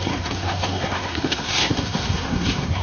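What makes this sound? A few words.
horse hooves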